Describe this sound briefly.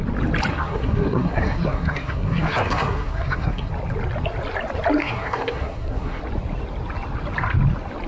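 River water flowing and gurgling.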